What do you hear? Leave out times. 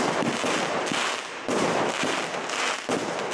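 Firework barrage cakes firing without a break.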